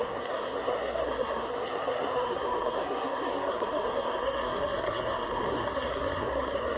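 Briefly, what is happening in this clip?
Remote-control dump truck with a steady diesel-truck engine sound.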